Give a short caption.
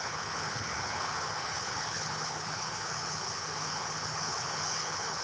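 Jet engines of a Lion Air Boeing 737 running steadily at low power while the airliner sits on the runway. A steady low hum is heard, with a high whine and rushing noise above it.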